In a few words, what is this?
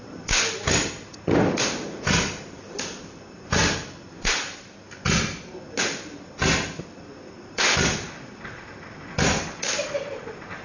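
bangs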